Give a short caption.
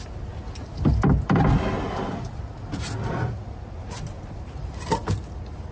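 Handling noise of a bed platform being flipped back over and pressed down onto foam board insulation: irregular thumps and knocks with a couple of longer scraping slides. The platform rocks and knocks against metal clamps under it, which the foam board was not cut to clear.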